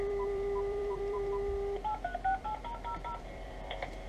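Cordless phone line: a steady dial tone with faint short beeps over it, cut off about two seconds in by a quick run of about ten touch-tone (DTMF) dialing tones as a number is dialed. A click follows near the end.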